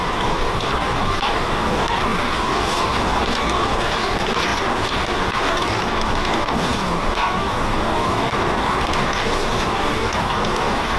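Scattered light plastic clicks as the retaining tabs of a BMW kidney grille are pressed in and the grille is worked out of the bumper. A steady fan hum runs underneath.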